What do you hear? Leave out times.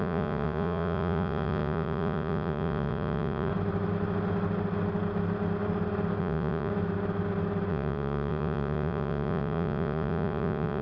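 DJI Phantom quadcopter's electric motors and propellers humming steadily in hover, heard close up from the camera it carries.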